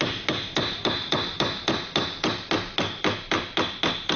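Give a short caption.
Small hammer tapping quickly on a steel punch to open out the tiny rivets holding a speedometer face, with a metallic ring. There is a run of about eight taps, a short pause.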